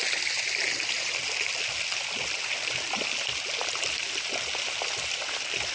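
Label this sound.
fountain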